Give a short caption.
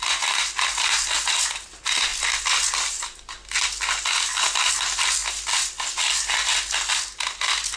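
Hand-twisted salt grinder grinding salt.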